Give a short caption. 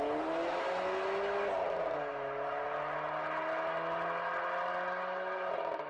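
Alfa Romeo Giulietta Veloce S's 1750 TBi turbocharged four-cylinder engine accelerating hard as the car pulls away.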